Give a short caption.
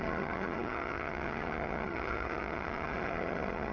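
Stock 2008 Triumph Daytona 675's three-cylinder engine ridden on track, its pitch climbing, stepping with gear changes and easing off again, over steady wind rush.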